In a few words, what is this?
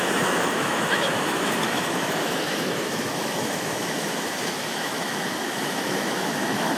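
sea waves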